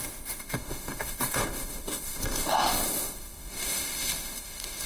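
Fingers handling the metal backplate, standoffs and nuts of a CPU cooler mount: light clicks and small rustles, with one sharper metallic click about one and a half seconds in.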